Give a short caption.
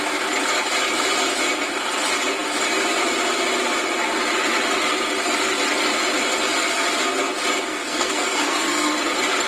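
4x4 mud truck's engine running hard, loud and steady, heard from inside the cab while driving through mud.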